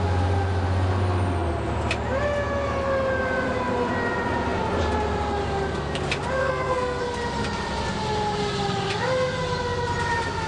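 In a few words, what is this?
siren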